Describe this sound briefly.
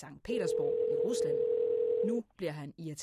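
A telephone line tone heard over the call.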